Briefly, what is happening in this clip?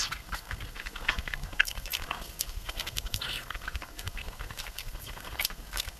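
Close-miked wet chewing of rice and mutton curry eaten by hand.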